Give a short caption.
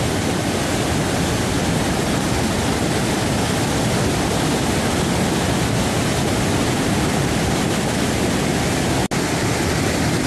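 Fast mountain stream rushing and churning in white water over and around boulders, a loud steady wash of water. The stream is running high and strong after much water.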